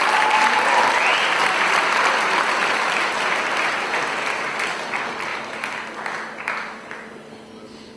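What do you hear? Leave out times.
Audience applauding and cheering a performer onto the stage, with a few shouts rising above the clapping.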